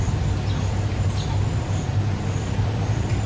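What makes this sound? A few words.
road traffic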